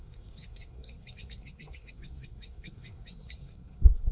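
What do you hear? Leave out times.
River water splashing and sloshing as a mesh shrimp trap is dunked and shaken clean, in three bursts.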